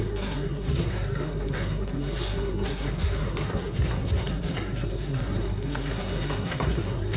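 A hand mixing and kneading soft, shaggy yeast dough in a glass bowl: faint, irregular squishing with soft taps. A steady low hum runs underneath.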